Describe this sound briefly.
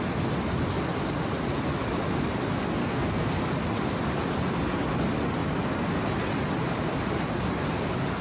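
Yongwon SP400 cone crusher running under load, with rock pouring into its feed bowl: a loud, steady wash of noise from stone and machinery.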